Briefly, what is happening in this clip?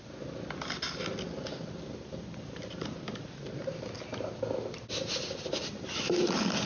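Fingers squishing and poking a salt-activated shampoo slime in a plastic tub: faint wet squelches and small clicks.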